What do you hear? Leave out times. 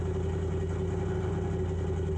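Turbocharged Hemi V8 pickup with a Tomahawk performance cam, heard from beneath the truck at the exhaust.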